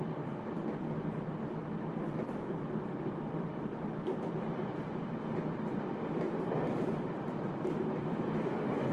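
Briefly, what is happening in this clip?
JR Kyushu 811 series electric train running between stations, heard inside its motor car: a steady rumble of wheels on rail, with scattered clicks from the track.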